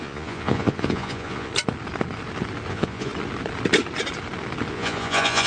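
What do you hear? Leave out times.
Heavy rain falling steadily on a tent, with many irregular louder drops popping and tapping on the fabric.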